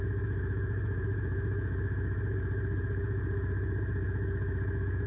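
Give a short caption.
Royal Enfield Meteor 350's single-cylinder engine idling steadily, with no change in revs.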